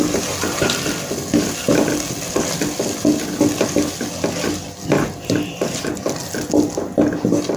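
Wooden spatula stirring a thick onion and tomato masala in a pot, with many short scrapes and knocks against the pan, several a second. A light sizzle underneath thins out about halfway through.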